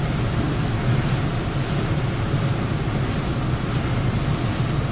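Seoul Metro 4000-series subway car running, heard from inside the car: a steady low rumble of wheels on rail and running gear, with faint light ticks.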